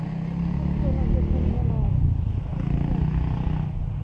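An engine running steadily, a low hum, with people talking in the background.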